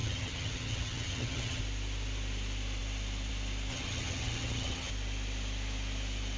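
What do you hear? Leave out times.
Steady low mains hum with hiss from an old videotape recording, and no other sound.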